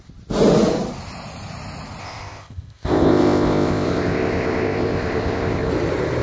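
Hot-air balloon propane burner firing: a sudden loud burn about half a second in that eases off, a short break near three seconds, then a long steady burn.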